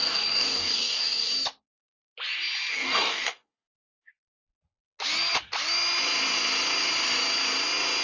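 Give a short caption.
Cordless drill on its highest speed spinning a wire wheel against the dryer's metal bulkhead rim, scrubbing off old felt and glue, with a steady high whine.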